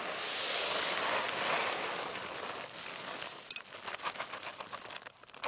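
Shelled corn kernels poured from a bag onto grass: a loud pattering rush that sets in about half a second in, then thins to scattered ticks as the pour trails off near the end.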